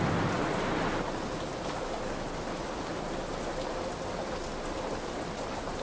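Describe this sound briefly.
Heavy rain falling steadily, an even hiss of rain on the ground.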